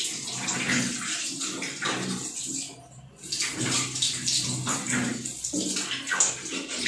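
Water running from a bathroom sink tap, with irregular splashing as hands scoop it to wash a face. The splashing eases briefly about three seconds in.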